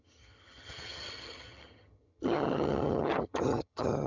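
A person breathes out softly, then lets out a louder, longer sigh about halfway through, followed by a short breath.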